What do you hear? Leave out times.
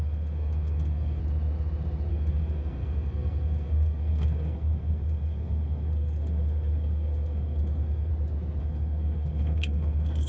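Steady low rumble of a moving vehicle's engine and road noise heard from inside the cab.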